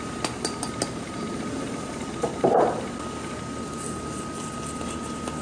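Small ceramic bowls being handled on a wooden tabletop: four light, quick clinks in the first second, then a single louder knock a little under three seconds in.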